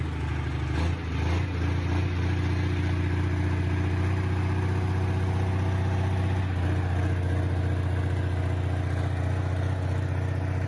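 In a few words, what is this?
tractor engine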